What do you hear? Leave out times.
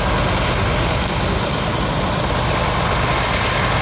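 Heavy fire-engine motors idling steadily, with a few faint sharp clicks scattered through.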